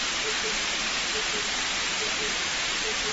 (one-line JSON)
{"title": "Secluded valley bleeping creature", "date": "2021-06-06 11:00:00", "description": "broadband masking noise from a waterfall...various bird sounds penetrate...branch falls...", "latitude": "37.93", "longitude": "127.65", "altitude": "204", "timezone": "Asia/Seoul"}